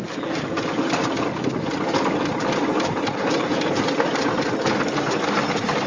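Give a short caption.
Scale-model Ransomes threshing mill running, belt-driven by a miniature steam traction engine: a steady mechanical hum with rapid, even clattering throughout.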